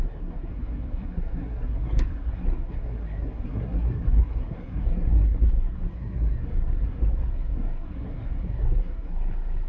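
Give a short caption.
Car driving along a road: steady low tyre-and-engine rumble, with a few faint clicks.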